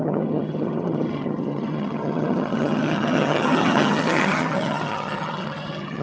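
Autogyro flying low overhead: the drone of its engine and pusher propeller grows louder, peaks about three and a half seconds in as it passes, then drops in pitch and fades as it flies away.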